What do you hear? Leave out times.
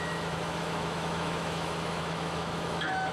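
Liebherr R954 crawler excavator's diesel engine running steadily while its steel tracks clank and knock as it creeps up onto a low-loader trailer, with a few short squeals among the knocks.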